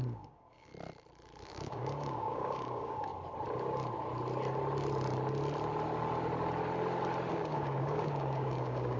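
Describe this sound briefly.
Motorcycle engine running on the road.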